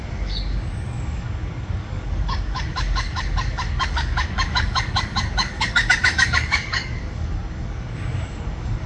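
Pileated woodpecker calling: a series of loud, evenly spaced 'wuk' notes, about five a second, starting about two and a half seconds in and lasting some four seconds, getting louder toward the end. A steady low rumble sits underneath.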